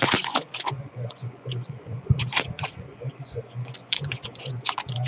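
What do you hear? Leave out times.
Foil wrapper of a trading-card pack being torn open and crinkled in the hands.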